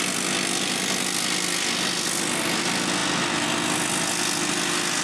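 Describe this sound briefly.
Side-by-side UTV engine running hard under load as it pulls a weight-transfer sled, held at steady high revs.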